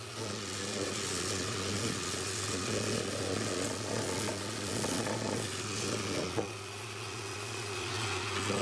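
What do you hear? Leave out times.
Electric random orbital sander running against a wooden handle blank.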